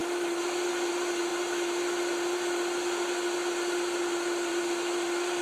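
High-speed blender running steadily at full speed, pureeing a roasted sweet potato and coconut milk soup: a constant motor whine over a rushing sound.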